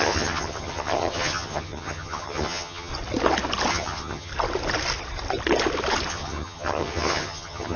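Kayak paddle strokes: the blades of a double-bladed paddle dipping and pulling through calm water, with splashes and drips repeating about once a second.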